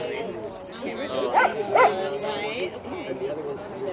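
A dog barks twice in quick succession, two short high yips under half a second apart, over background chatter.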